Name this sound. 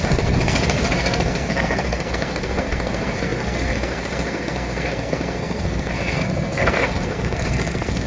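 engine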